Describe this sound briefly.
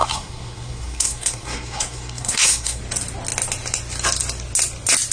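Clear plastic shrink wrap being peeled and torn off a small plastic toy capsule, crinkling and crackling irregularly.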